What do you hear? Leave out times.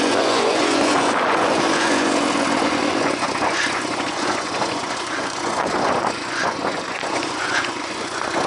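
Kawasaki KLX dirt bike's single-cylinder four-stroke engine running at low revs on a steep downhill trail, its pitch rising and falling with the throttle, with scattered knocks.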